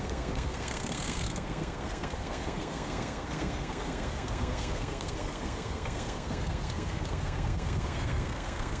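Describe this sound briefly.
Fat bike riding over a dry, leaf-covered dirt trail: a continuous rough rush of the wide tyres crunching through leaves and dirt, with bike rattle and some wind on the microphone.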